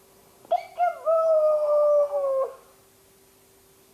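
A baby's long vocal call: a short sharp yelp just under a second in, then one held, steady note sliding slightly down in pitch for nearly two seconds before it stops.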